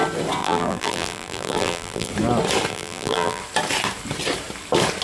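Metal spatula and slotted ladle scraping and clinking against a steel wok as fried fish pieces coated in sambal are stirred and tossed, with a light sizzle of frying underneath. The scrapes come irregularly, several each second.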